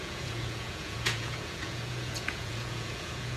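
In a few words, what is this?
crab shell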